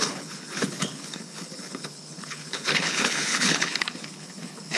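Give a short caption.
Cardboard box being opened by hand: flaps flexing and brown packing paper rustling and crumpling.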